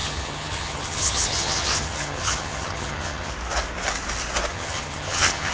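Scattered light footsteps and rustling from someone walking while filming, over a steady low rumble.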